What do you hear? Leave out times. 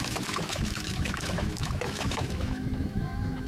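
Water splashing and sloshing along a kayak's hull as it moves, with a low wind rumble on the microphone.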